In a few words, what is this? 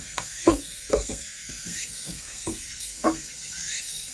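knocks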